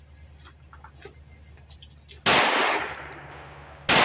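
Two 9mm pistol shots from a Walther PPQ 5-inch firing Winchester M1152 military ammunition, about a second and a half apart, each followed by a long echoing tail.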